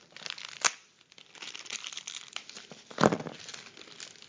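Thin plastic packaging crinkling as a Beyblade is unwrapped: a run of small crackles, with two louder sharp crackles about half a second in and a little past halfway.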